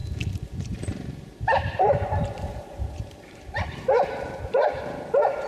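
An animal gives about seven short, harsh calls in two bouts: two calls about two seconds in, then a run of five spaced roughly half a second apart.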